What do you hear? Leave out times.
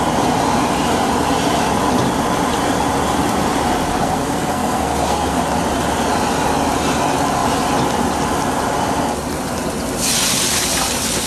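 Food frying in a wok over a gas burner, with the burner's steady rush underneath.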